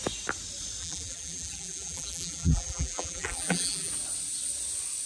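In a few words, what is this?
outdoor ambience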